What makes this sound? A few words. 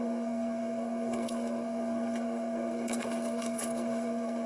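electrical hum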